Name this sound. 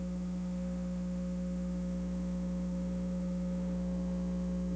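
mains hum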